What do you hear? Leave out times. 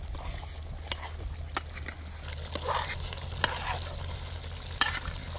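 Metal ladle stirring a large aluminium pot of steaming chicken and brinjal curry, with scattered sharp clinks of the ladle against the pot.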